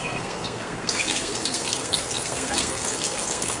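Potato chunks deep-frying in hot oil, a steady sizzle that grows fuller about a second in.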